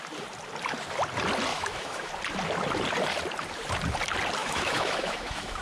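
River water lapping and splashing against a sea kayak's hull as it moves with the current, with many small irregular splashes.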